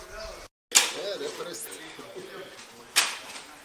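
Indistinct voices of people talking in the background, with the sound cutting out for a moment near the start. Sharp knocks follow: one just after the gap, then two more about three seconds in and near the end.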